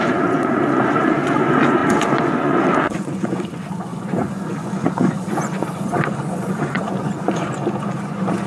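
Wind on the microphone and water lapping against a boat, with a steady low hum and scattered small clicks and splashes. The sound changes abruptly about two and a half seconds in.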